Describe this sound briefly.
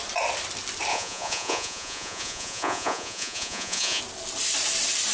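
Shredded vegetables coated in ketchup and Schezwan sauce being stir-fried in a wok: a metal spatula scrapes and knocks against the pan.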